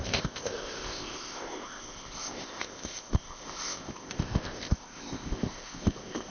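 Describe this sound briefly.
Knocks and clicks from handling a spinning rod and setting it in a rod holder on the bank, with a few rustles of bankside plants.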